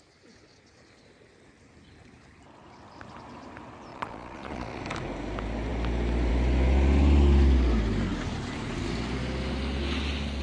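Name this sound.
vehicle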